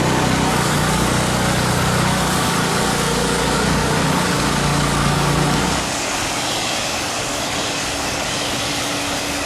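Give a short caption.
Electric concrete joint saw and its dust vacuum running steadily while a floor joint is cut open, a constant mechanical hum and hiss.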